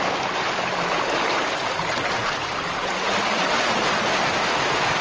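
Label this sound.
boat wake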